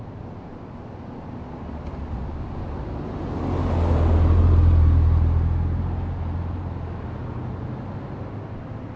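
A car passing by on the street, rising to its loudest about four and a half seconds in and then fading, over a steady low outdoor traffic background.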